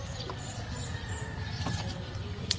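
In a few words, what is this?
bird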